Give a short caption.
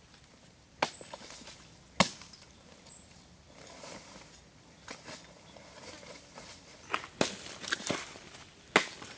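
Long-handled hoe chopping into hard, dry earth.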